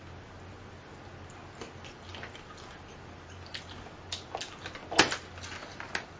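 Cooked king crab leg shell being cracked and pulled apart by hand, with small crackling snaps and wet squishing as the meat is picked out. A sharper crack comes about five seconds in.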